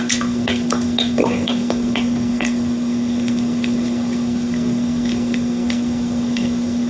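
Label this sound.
plastic toys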